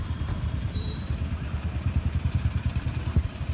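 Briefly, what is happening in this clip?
Engines of modified cars with loud aftermarket exhausts running, a deep rumble that rises and falls in loudness.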